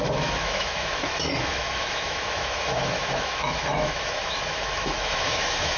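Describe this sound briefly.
Chopped mushrooms and red pepper frying in oil in a non-stick frying pan with a steady sizzle, the mushrooms freshly added. A wooden spoon knocks and scrapes against the pan several times.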